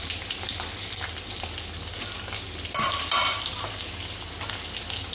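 Potato-stuffed green chillies sizzling as they fry in hot oil in a kadhai, with two sharp knocks about two and a half seconds in.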